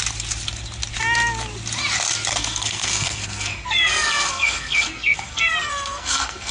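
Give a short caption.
Aluminium foil crinkling and rustling as a foil-wrapped parcel of sand-baked food is pulled open by hand.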